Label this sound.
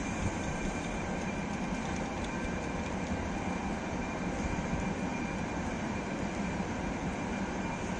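train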